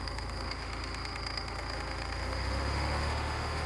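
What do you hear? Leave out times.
Detroit Diesel 6V92 two-stroke V6 in an MCI MC9 bus running just after a cold start, its speed picking up and dropping back a few times.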